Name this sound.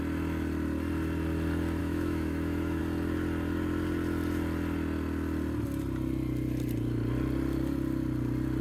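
motorcycle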